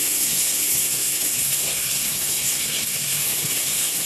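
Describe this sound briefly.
Steady hiss of water running from a bathroom sink tap.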